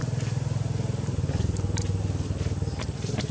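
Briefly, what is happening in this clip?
A small engine running steadily with a low, even hum, with a few short sharp clicks and ticks over it.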